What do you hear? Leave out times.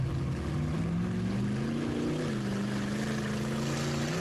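Lifted mud truck's engine at high revs as its giant mud tires churn through a deep mud pit.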